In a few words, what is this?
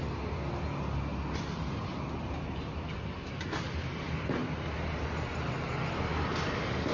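traffic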